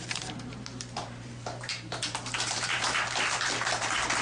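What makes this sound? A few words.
paper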